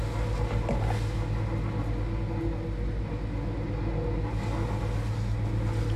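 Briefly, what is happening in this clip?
A steady low electrical hum with a constant drone.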